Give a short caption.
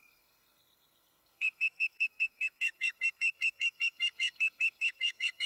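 Female osprey fish-calling.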